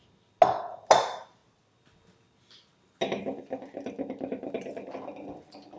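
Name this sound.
dishes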